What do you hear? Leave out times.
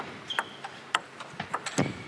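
A table tennis rally.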